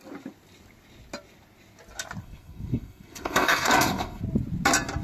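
Metal pans and plates clattering and scraping in a plastic basin of water as dishes are washed by hand. A few light clinks come first, then louder bursts of clatter about three and four and a half seconds in.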